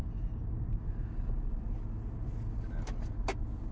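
Inside the cabin of a Maruti Suzuki Grand Vitara SUV moving at about 55 km/h: a steady low road and tyre rumble. Two short clicks come near the end.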